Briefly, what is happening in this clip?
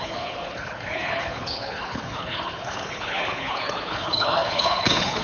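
Basketball game in a large, echoing indoor hall: a ball bouncing on the court, with players' voices calling out.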